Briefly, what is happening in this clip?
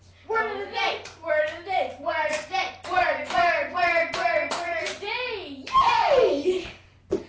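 Two girls chanting a hand-clapping rhyme together while their palms clap in a quick rhythm.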